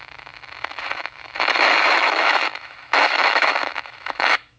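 Crackling, rushing noise from a faulty RCA 8-X-541 tube radio, heard through a signal tracer's speaker with the probe on the high side of the volume control. It swells loud twice, then cuts off shortly before the end. The fault lies ahead of the audio stages, toward the receiver's front end.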